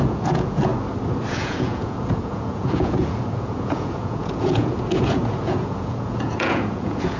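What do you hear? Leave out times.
A cardboard shipping box being slit open with a knife and handled: scattered scrapes, taps and knocks on the cardboard.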